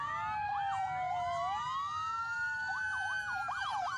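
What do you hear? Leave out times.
Several emergency-vehicle sirens sounding at once, with slow rising and falling wails overlapping.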